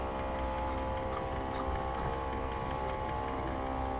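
Honda 90 outboard motor running steadily at low speed, with a faint high squeak repeating about every half second.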